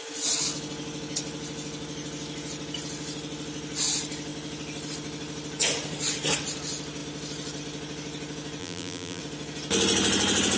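Tractor-mounted sewer suction machine running steadily while its hose draws water from a drain pit, with a few short bursts of rushing noise over the steady machine sound. The machine gets clearly louder about nine and a half seconds in.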